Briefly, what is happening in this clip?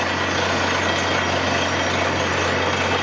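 Truck-mounted borewell drilling rig running under load while drilling with compressed air: a loud, steady engine and compressor noise with a fast hammering pulse underneath.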